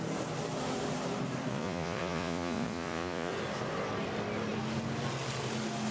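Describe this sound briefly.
Several dirt-track race cars running laps together, their engines droning steadily, rising and falling a little as the field goes around.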